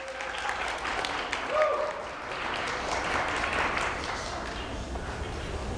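Audience applauding, many hands clapping together, with a few voices calling out over it; the clapping thins out about four seconds in.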